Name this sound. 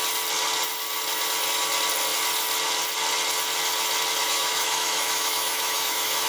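wood lathe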